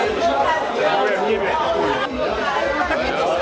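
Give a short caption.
Overlapping chatter of many people talking at once in a large room.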